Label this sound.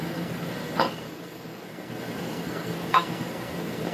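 glass clink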